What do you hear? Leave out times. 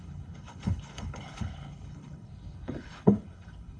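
Irregular knocks and clinks as an old wooden dock beam is worked loose and handled.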